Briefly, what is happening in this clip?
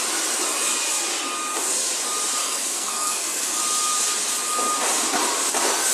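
Steady hissing machinery noise of a large industrial hall.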